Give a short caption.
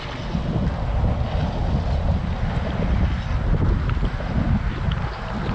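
Wind rumbling on the microphone while a hooked white bass splashes at the surface as it is reeled toward the bank.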